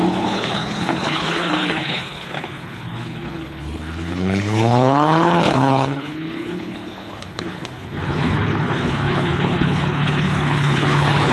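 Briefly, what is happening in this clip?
Mercedes-AMG GT R Pro's twin-turbo V8 with a Fi exhaust, revving and accelerating hard through several upshifts. The pitch climbs in repeated sweeps and drops back at each gear change.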